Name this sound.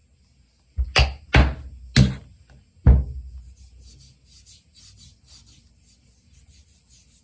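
hand rubbing skin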